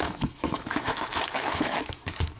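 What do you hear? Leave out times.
A 2022 Panini Prizm World Cup Breakaway hobby box being opened and its foil trading-card packs pulled out and stacked on a table: crinkling of foil wrappers, cardboard rustle and light taps.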